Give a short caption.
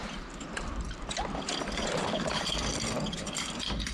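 Water trickling and splashing.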